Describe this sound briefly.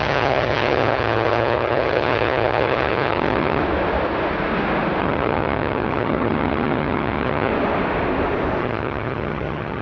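McDonnell Douglas MD-11 freighter's three jet engines on short final, a whine that falls in pitch as it passes.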